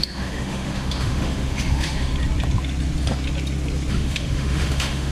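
A small engine running steadily at idle, which in this setting is the portable fire pump, with frequent metallic clinks and knocks of hose couplings and equipment being handled over it.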